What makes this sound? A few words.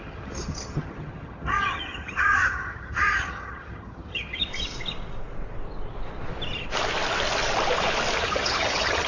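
birds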